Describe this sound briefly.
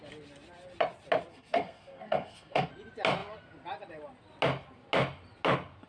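Wooden door boards being handled and slid against one another, with scattered knocks.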